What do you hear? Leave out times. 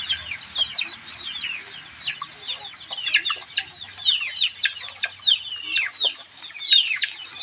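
A flock of young white chickens peeping without a break: many short, high, falling peeps overlapping one another.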